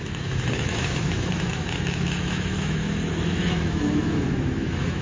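Motorcycle engines running as motorbikes ride off a ferry's bow ramp, over a steady low engine hum.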